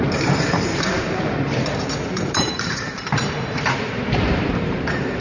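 Épée blades clinking against each other in a fencing exchange, with a few sharp metallic clicks, one of them ringing briefly, over the steady noise of the hall.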